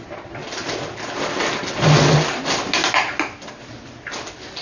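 Drinking from a plastic bottle, with a louder gulping stretch about two seconds in. A few sharp plastic clicks and taps follow about three seconds in as the bottle is handled.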